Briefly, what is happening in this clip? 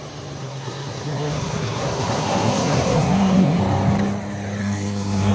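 Off-road 4x4 SUV engine revving hard as it ploughs through deep snow close by, with the hiss of snow thrown up by the tyres.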